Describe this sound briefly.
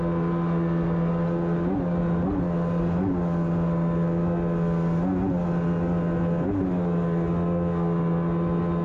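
Outboard motor driving an inflatable PVC boat upriver, running loud and steady at high revs.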